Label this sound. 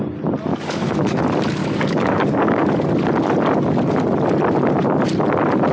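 water splashing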